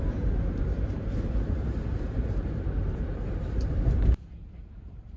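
Steady low rumble of a vehicle in motion, which cuts off abruptly a little over three and a half seconds in.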